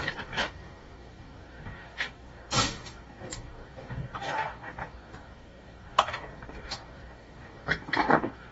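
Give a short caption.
Small items being picked out of a basket and set down on a wooden coffee table: scattered light clicks, taps and rustles at irregular intervals.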